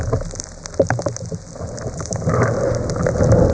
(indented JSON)
{
  "title": "Lithuania, Utena, Polystyrene foam on water",
  "date": "2013-05-05 17:05:00",
  "description": "a piece polystyrene foam laying on water. recorded with contact microphones",
  "latitude": "55.52",
  "longitude": "25.63",
  "altitude": "124",
  "timezone": "Europe/Vilnius"
}